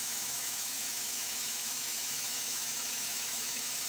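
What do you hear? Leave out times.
Glassblower's gas bench torch burning with a steady hiss of the flame.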